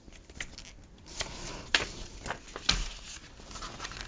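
Paper rustling and crackling as a small folded instruction leaflet is handled and its pages turned, with sharp crackles about two and three seconds in.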